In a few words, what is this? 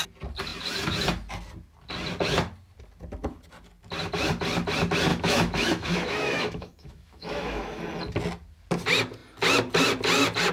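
power tool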